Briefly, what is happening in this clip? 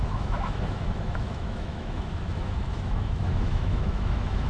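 Off-road vehicle driving slowly along a rough dirt forest track: a steady low rumble of engine and tyres on gravel and leaves.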